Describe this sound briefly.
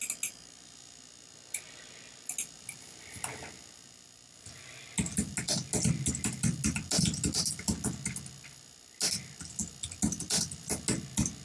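Typing on a computer keyboard in two quick runs of keystrokes, after a few separate clicks.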